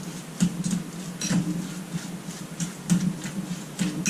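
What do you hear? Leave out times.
Metal spoon stirring chicken salad in a bowl: a few light clicks as the spoon knocks against the bowl, over a steady low hum.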